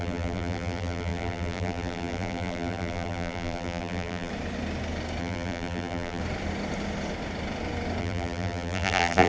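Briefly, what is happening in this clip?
Excavator's diesel engine running steadily as a low rumble, with several loud clanks from the machine at work.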